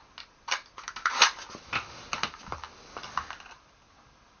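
Matchbox being handled and slid open, with a run of irregular small clicks, rattles and short scrapes as a match is taken out, the loudest about one and a half seconds in.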